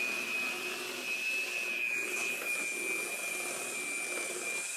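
Electric hand mixer running steadily with a high motor whine, its beaters churning muffin batter in a stainless-steel bowl.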